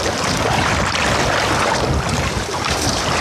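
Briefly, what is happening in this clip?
Sea water lapping and splashing irregularly against a small boat at sea, with some wind on the microphone.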